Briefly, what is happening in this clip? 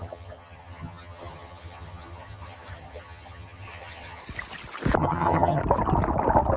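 Shallow stream running over gravel, a steady rush of water.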